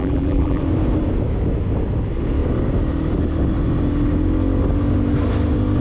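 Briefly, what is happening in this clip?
Motorcycle engine running at road speed with wind rushing over the microphone, the engine note rising and falling with the throttle.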